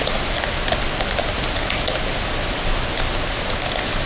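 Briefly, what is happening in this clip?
Typing on a computer keyboard: a run of irregular key clicks, with short pauses between bursts of keystrokes.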